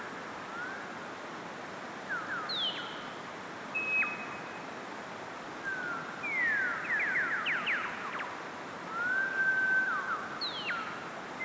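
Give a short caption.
Mountain stream rushing over rocks with a steady hiss, with birds calling throughout.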